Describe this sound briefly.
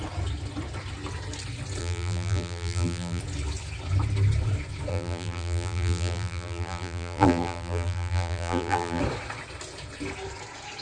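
Water being poured over a cat in a wire cage and splashing onto the tiled floor, a steady running sound broken by a few brief sharp knocks.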